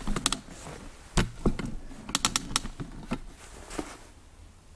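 Straw bedding crackling and clicking close to the microphone in irregular bursts, with a quick cluster about halfway through, then going quieter for the last second or two.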